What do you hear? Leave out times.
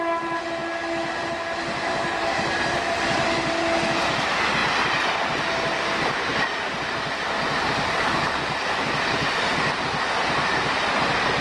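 WAP-4 electric locomotive's horn sounding three long blasts as the express approaches at speed, the pitch dropping as the locomotive passes. The horn fades and gives way to the rush and wheel clatter of the coaches going by at high speed.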